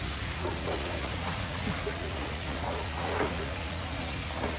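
Steady hissing background noise, with brief faint snatches of people's voices a few times.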